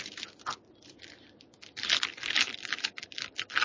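Plastic soft-bait package crinkling and rustling as it is handled and opened: a run of short crackling rustles, busiest in the second half.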